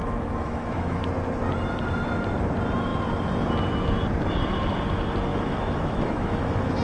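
Yamaha Sniper 150's single-cylinder four-stroke engine running steadily at cruising speed, with wind rushing over the onboard microphone. A short high-pitched tone comes in right at the end.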